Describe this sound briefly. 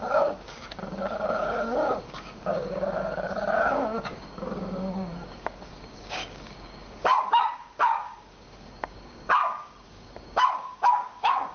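Small dog growling in play while worrying a ball, in long rumbling stretches.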